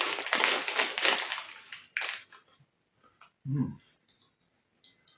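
Crinkly packet of pork scratchings rustling and crackling for about two seconds as it is handled, followed about 3.5 s in by a short, low 'mm'-like grunt.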